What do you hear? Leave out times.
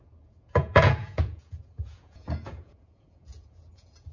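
Kitchen knife knocking on a wooden cutting board as broccoli is cut up.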